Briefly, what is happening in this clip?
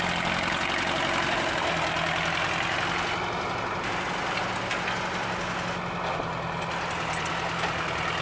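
John Deere utility tractor engine running steadily.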